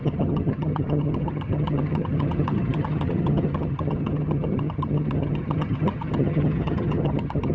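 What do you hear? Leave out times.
Hooves of a Mangalarga Marchador colt striking asphalt in the marcha picada, a four-beat lateral gait, as a quick, even clip-clop over a steady low rumble.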